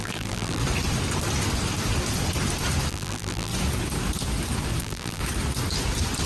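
Steady rain falling, with scattered individual drops ticking close by.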